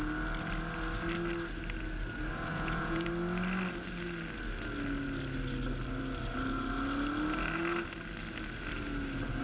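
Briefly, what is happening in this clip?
McLaren 12C's twin-turbo V8 heard from the rear of the car.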